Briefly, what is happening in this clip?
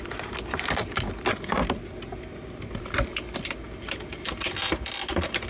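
Clear plastic blister packaging being handled, giving irregular crinkles and clicks.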